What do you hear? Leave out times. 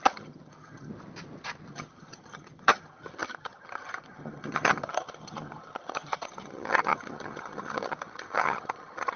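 Skateboard wheels rolling over rough concrete, with several sharp clacks of the board's tail and trucks hitting the ground during tricks and landings.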